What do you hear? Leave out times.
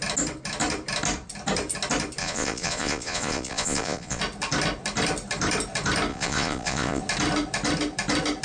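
Ceiling fan running badly out of balance, with all three blades on one side.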